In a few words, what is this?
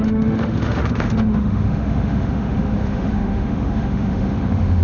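truck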